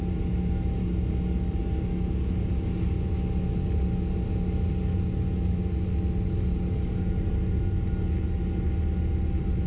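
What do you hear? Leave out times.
Airliner cabin noise while taxiing: the jet engines run steadily, heard as a low rumble with a few constant hums over it, neither rising nor falling.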